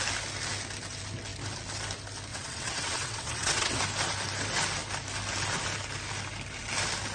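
Plastic oven roasting bag crinkling and rustling in the hands as it is twisted shut and fastened with its tie, growing louder near the end.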